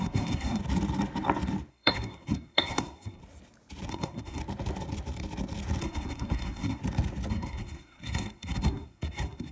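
Black peppercorns being ground in a mortar and pestle: the pestle scrapes and crunches steadily around the bowl, breaking down partly crushed pepper. It pauses briefly about one and a half seconds in with a couple of sharp knocks, then grinds again, with a few sharp taps near the end.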